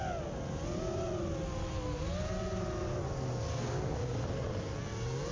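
FPV racing quadcopter's four 2306 2400 kV brushless motors spinning 5-inch three-blade props, whining in a pitch that rises and falls with the throttle and climbs highest near the end. A rough low rushing noise runs underneath.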